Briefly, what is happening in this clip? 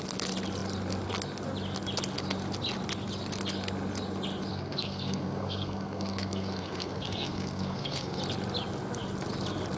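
Outdoor ambience.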